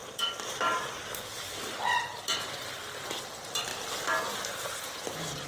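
Metal spoon stirring a thick meat curry in a steel pot, the curry sizzling steadily, with about five sharp clinks and scrapes of the spoon against the pot's side.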